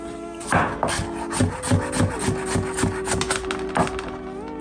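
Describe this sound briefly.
Chef's knife dicing a peeled potato on a wooden cutting board.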